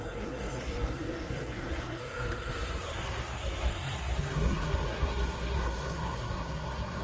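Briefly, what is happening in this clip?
Motors of a 1:40 RC model catamaran ferry whining.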